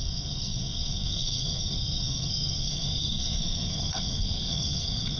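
Steady chorus of insects, several high-pitched buzzing tones held without a break, over a low rumble. A single sharp click about four seconds in.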